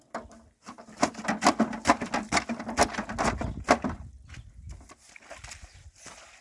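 Bare feet treading a soaked blanket on a plastic tarp: a quick run of wet slaps and squelches for about three and a half seconds, then quieter.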